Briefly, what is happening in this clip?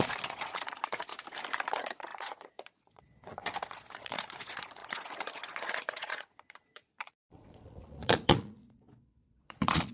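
A car tyre crushes objects one after another. Long stretches of crackling, crunching plastic.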